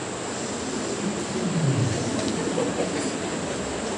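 Steady low rumble and hiss, with a short falling tone about one and a half to two seconds in.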